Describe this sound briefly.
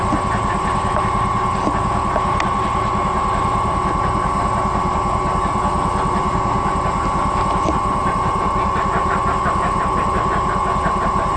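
Steam locomotive working in the distance, its rhythmic exhaust heard under a steady high whine, with a few sharp clicks.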